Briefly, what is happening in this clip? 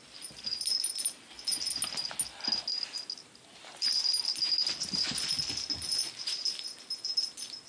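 Two dogs, a large dog and a dachshund, playing tug-of-war with a plush toy: scuffling, tugging and small clicks, with dog play noises.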